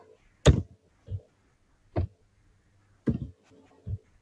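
A handful of short, sharp clicks at irregular intervals, the loudest about a second in, over a faint steady hum.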